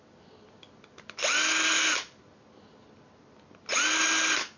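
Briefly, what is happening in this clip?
Cordless drill run in six short bursts, each spinning up quickly to a steady whine, as it enlarges holes in a small 3D-printed ASA plastic part.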